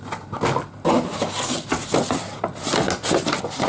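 Cardboard box and a folded paper sheet being handled and unfolded: rustling and crackling with a string of sharp paper clicks.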